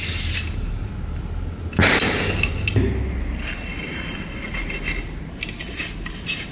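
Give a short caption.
Hand sanding of metal with P120 abrasive paper.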